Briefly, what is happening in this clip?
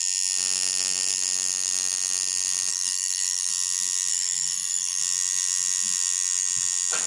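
Tattoo machine buzzing steadily as its needle works ink into skin.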